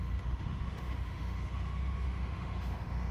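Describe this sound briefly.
Motorcycle engine idling steadily, with a low, even rumble.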